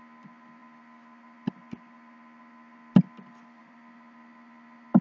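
A few scattered keyboard key clicks as a short code is typed, then two quick clicks close together near the end. Under them runs a steady faint electrical hum with thin high whining tones.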